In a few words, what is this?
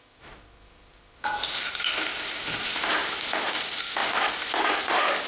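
frying onions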